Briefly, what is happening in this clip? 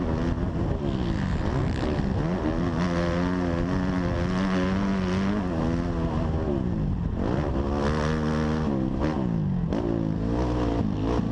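Motocross bike engine being ridden hard, revving up and dropping back over and over.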